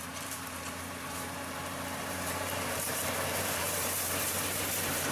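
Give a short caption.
Utility truck fitted with a windrow burner approaching and passing.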